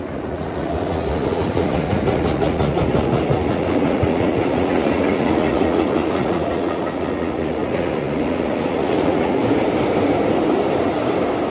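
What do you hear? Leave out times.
Freight train of tank wagons, hauled by electric locomotive 181 077, rolling past with a steady rumble of wheels on rails.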